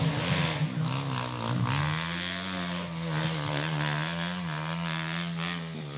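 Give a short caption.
Dirt bike engine revving hard on a steep dirt climb, its pitch rising and falling with the throttle.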